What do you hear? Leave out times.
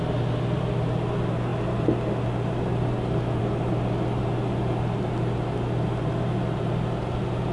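Steady low hum with a light hiss.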